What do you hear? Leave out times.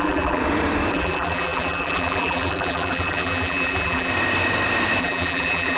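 HO-scale diesel-hauled coal train running over a bridge, with steady high-pitched squealing tones over a continuous rumble.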